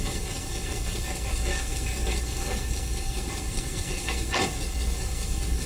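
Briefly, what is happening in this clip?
A quiet room with a low steady hum, broken by sharp clicks.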